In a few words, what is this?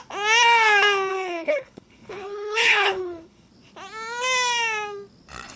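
baby cry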